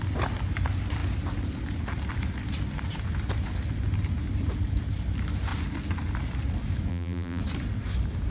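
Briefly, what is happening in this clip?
Tesla Model S creeping backwards and turning slowly on an asphalt driveway under Summon, its electric drive giving little more than a low steady rumble of tyres and wind.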